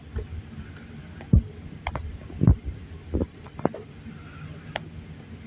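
Handling noise: scattered light clicks and knocks, with two louder dull thumps about one and a half and two and a half seconds in.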